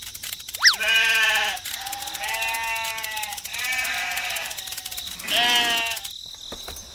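Livestock bleating: four drawn-out calls a second or so apart. Just before the first call comes a short, sharp chirp that falls quickly in pitch.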